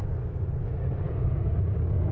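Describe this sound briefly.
Aircraft passing.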